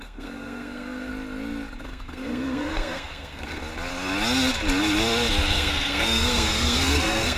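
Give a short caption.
2016 Beta 300 RR Race Edition two-stroke single-cylinder enduro motorcycle under load on a rocky hill climb, its engine note rising and falling constantly with the throttle.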